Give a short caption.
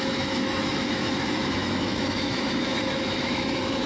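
Tracked rice combine harvester running steadily as it works the field, its engine a constant drone with a steady whine.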